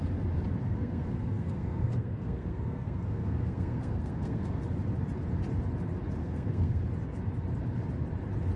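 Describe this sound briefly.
Steady low rumble of road and engine noise heard from inside a moving car, with no changes in pace.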